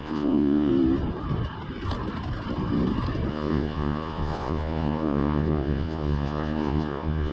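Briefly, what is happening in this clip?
KTM 300 EXC's single-cylinder two-stroke engine running under way on a dirt trail, the revs rising and falling repeatedly.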